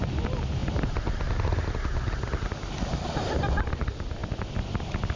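Water rushing and splashing around an inflatable tube sliding down a water slide, with wind and water buffeting the action camera: a loud, steady rumble full of crackling splashes.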